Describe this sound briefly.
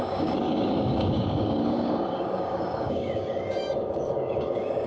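LESU 1/14 hydraulic RC tracked skid-steer loader working: a steady whine from its hydraulic pump and drive motors, with short rising-and-falling swells several times as it lifts the arms and tips the bucket.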